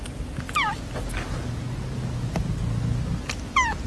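Kitten giving two short, high mews, each falling steeply in pitch, about three seconds apart.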